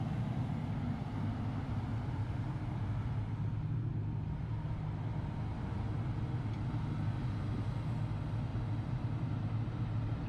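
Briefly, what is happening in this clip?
Komatsu PC300-8M0 hydraulic excavator's diesel engine running steadily with a low, even hum.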